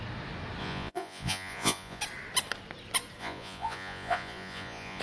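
A toddler's squeaky shoes squeaking sharply with each step, at an uneven walking pace, starting about a second in.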